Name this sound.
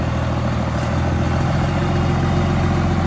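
truck engine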